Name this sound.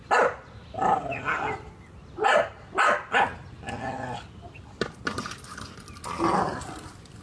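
dog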